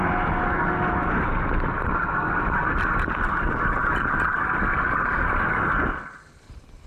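Floodwater rushing and gurgling down a street drain as it is unblocked: a loud steady rush with crackles that cuts off suddenly about six seconds in.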